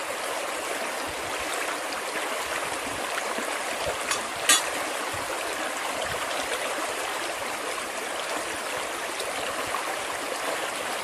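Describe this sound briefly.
Steady rushing of a flowing stream, with three sharp clicks or knocks spread through it.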